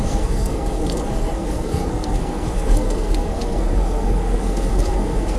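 Low rumble inside the cabin of a Mercedes-Benz GL-Class crawling over a bumpy dirt track, with a few faint knocks and a louder bump about two and a half seconds in.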